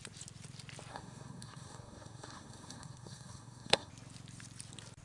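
Knife cutting raw chicken meat off the bone on a chopping board, with light clicks and scrapes and one sharp knock of the blade on the board a little before the end. A low steady hum runs underneath and stops near the end.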